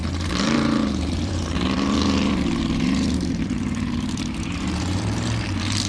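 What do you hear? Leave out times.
Formula Offroad buggy's engine revving hard and repeatedly under load, its pitch rising and falling as the throttle is worked.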